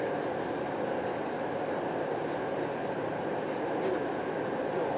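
Cabin noise of a Yokohama Minatomirai Railway Y500 series electric train running at speed through a tunnel: a steady rumble of wheels on rail with a steady hum over it.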